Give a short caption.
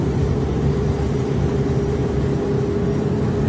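TGM6 diesel-hydraulic locomotive hauling a train, heard from aboard while moving: a steady engine drone over wheel-on-rail running noise.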